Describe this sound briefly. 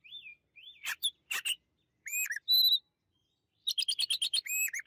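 Oriental magpie-robin (kacer) singing loudly in quick, varied phrases: fast chattering runs of notes mixed with sliding whistles, broken by short pauses.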